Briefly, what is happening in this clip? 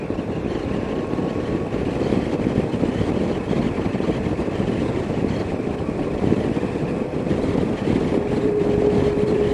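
Motorcycle engine running under wind rush on a helmet-mounted camera, the engine note rising and falling with the throttle.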